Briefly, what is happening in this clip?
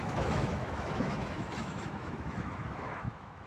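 Semi-trailer truck driving past.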